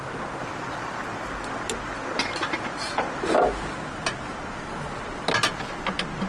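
Plastic solar-cable connectors and leads being handled and clicked together: a scatter of small clicks and knocks from about one and a half seconds in until near the end, the loudest around the middle. Under them runs the steady rush of a creek.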